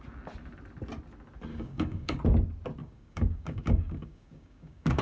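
A wooden front door being pushed shut several times, knocking against the frame as the Yale nightlatch's latch bolt meets a misaligned keep and does not click into place. The knocks come singly, the loudest about two and a half seconds in, with a quick cluster about five seconds in.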